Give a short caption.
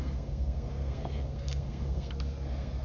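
Steady low rumble.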